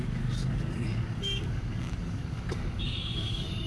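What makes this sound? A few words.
car horn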